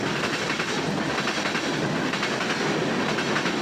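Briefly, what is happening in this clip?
Mixed freight train of hopper, flat and tank cars passing close by: a steady loud rumble and rattle of steel wheels on the rails, with a regular clickety-clack of wheels over rail joints.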